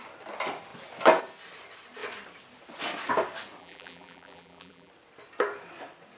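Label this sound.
hand tools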